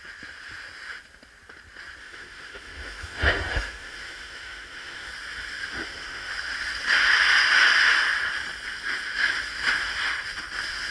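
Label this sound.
snowboard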